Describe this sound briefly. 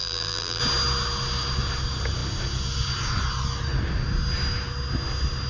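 Habu 70mm electric ducted-fan RC jet throttling up for takeoff: a few clicks.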